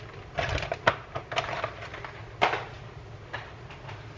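Light knocks and clicks of kitchen items being handled and set down on a counter, scattered and irregular, the loudest about two and a half seconds in, then a refrigerator door being opened.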